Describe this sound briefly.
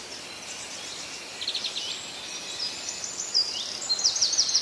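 Small birds chirping and trilling over a steady background hiss.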